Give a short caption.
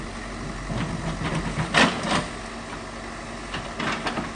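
JCB 3DX backhoe loader's diesel engine running steadily while the backhoe digs into loose rock, with scattered knocks and scrapes of the bucket on stone.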